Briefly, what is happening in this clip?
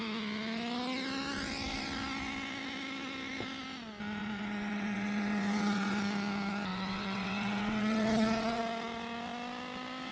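Redcat Earthquake 3.5's small two-stroke nitro engine running.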